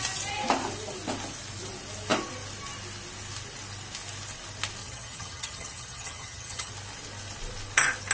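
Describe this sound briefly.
Spice masala paste sizzling and crackling as it fries in oil in a non-stick kadai.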